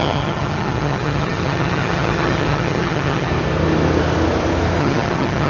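Steady noise of running vehicle engines, a low hum with a hiss above it, like road traffic.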